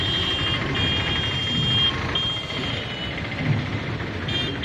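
A steady high-pitched tone sounds in stretches of about a second, broken by short gaps and one longer pause, over a continuous low rumble.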